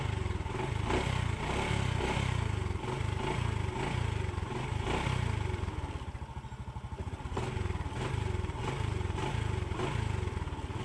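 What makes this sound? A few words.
motorcycle engine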